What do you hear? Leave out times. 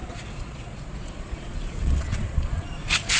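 Low handling rumble from a handheld phone.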